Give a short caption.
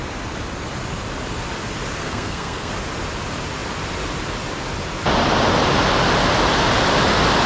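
Mountain river rushing over rapids and a small waterfall.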